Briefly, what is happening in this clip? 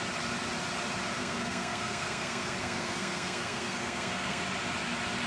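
Steady mechanical hum: a constant drone that does not change, with a few faint held tones in it.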